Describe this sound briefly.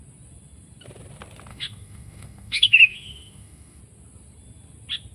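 Sooty-headed bulbuls (kutilang) calling.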